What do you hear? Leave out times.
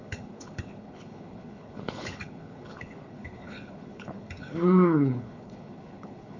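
Metal fork clinking and scraping on a ceramic plate, with chewing, as scattered light clicks.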